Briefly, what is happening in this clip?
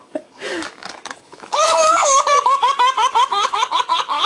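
A baby laughing hard in repeated bursts of belly laughter as paper is torn in front of her.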